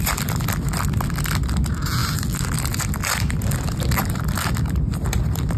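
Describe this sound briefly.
Foil wrapper of a Topps baseball card pack being torn open and crumpled by hand: an irregular run of sharp crackles and rips.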